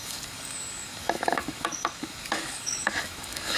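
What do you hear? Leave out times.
A kitchen knife chopping garlic cloves on a wooden cutting board.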